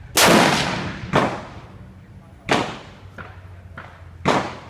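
Four rifle shots: the first, about a third of a second in, is the loudest with a long ringing tail, followed by quieter shots about a second in, two and a half seconds in and four and a half seconds in.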